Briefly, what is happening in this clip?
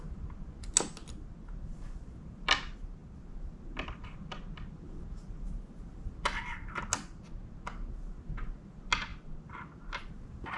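Small plastic miniature pieces clicking and tapping as they are picked up and set down on a wooden tabletop, in irregular clusters.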